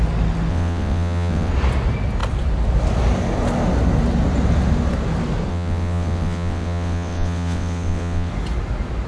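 Street traffic: a steady low rumble of motor vehicles, with one passing and swelling louder in the middle.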